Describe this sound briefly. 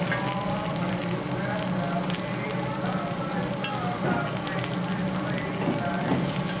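Lamb, leeks and bean sprouts sizzling steadily in fat on a domed cast-iron jingisukan grill pan.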